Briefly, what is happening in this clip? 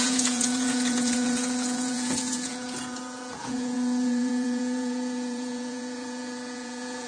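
Steady electric hum of a 4 kW MR-T motor-stator recycling machine's hydraulic power unit running, one strong low tone with overtones. It is broken by a few sharp metal clanks and two short bursts of hiss.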